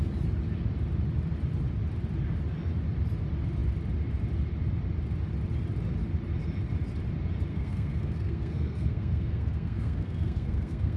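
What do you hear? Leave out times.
Steady low rumble of an E4 series Max double-decker Shinkansen running at speed, heard from inside the passenger cabin.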